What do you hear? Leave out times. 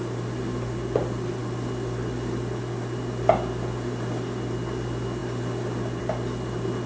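A utensil taps lightly against the nonstick plate of an electric omelette maker as egg and chopped chard are spread in it: a handful of small clicks.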